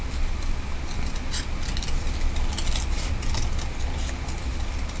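Scissors snipping through paper in a run of short, irregular snips, cutting out a small shape.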